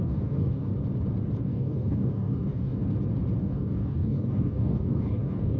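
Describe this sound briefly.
Steady engine and airflow noise heard inside the cabin of an FDA Embraer regional jet, an even low roar with a faint high whine that fades.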